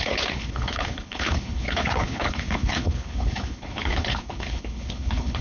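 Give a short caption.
Rustling and crinkling of cardboard and plastic packaging handled by hand: a run of irregular light clicks and crackles.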